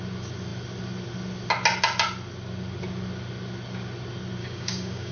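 Four quick metal taps about one and a half seconds in and a single tap near the end: the coffee grinder's lid knocked against a stainless steel mixing bowl to shake out ground spice. A steady low hum of kitchen machinery runs underneath.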